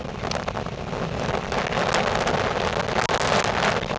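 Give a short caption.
A regional train of double-deck coaches, hauled by a DB class 112 electric locomotive, pulling out and rolling past: a loud, steady running noise of wheels on rails that swells and eases.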